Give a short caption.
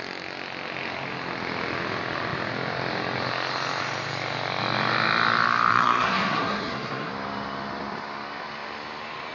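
The KA Harina passenger train running past close by: a continuous rolling rumble of its coaches on the rails, swelling and fading several times as the train goes by.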